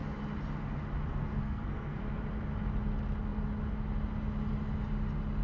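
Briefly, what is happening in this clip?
A steady low motor hum with a low wind rumble under it.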